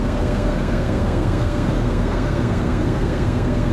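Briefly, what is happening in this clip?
A 1978 Mack CF611 fire truck's turbocharged ENDT673 Thermodyne diesel running steadily at highway speed, heard from inside the cab along with tyre and road noise.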